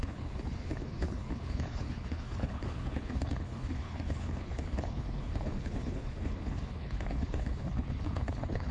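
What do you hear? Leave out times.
Dodge pickup's 24-valve Cummins inline-six turbo diesel running steadily as it tows a dump trailer along a gravel track, a constant low drone mixed with tyre and road noise.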